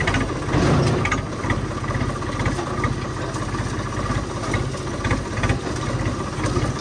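Tractor's diesel engine running steadily with a low, rapid pulse, heard close up from the driver's seat as the tractor drives across a field.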